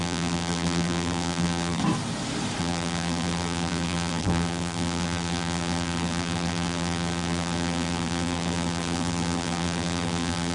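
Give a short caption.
Steak pieces sizzling steadily in a frying pan over a low hum.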